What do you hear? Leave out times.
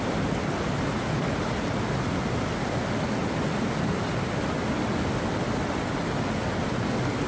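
Steady rush of a mountain stream spilling over a low concrete weir and through rocky rapids.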